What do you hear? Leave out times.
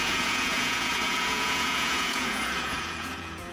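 Electric food processor running on its motor, chopping a carrot and mushroom mixture.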